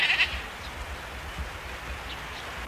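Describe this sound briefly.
Sheep and goats in a herded flock bleating.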